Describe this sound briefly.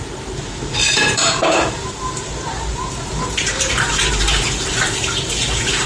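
Oil sizzling and crackling around potato maakouda patties shallow-frying in a frying pan.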